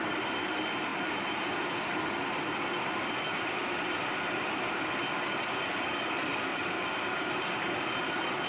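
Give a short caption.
Wolf paper sheeter with an inline printing unit running, as the printed paper web is cut into sheets and carried off on conveyor tapes. It makes a loud, steady mechanical din with a thin high tone held over it.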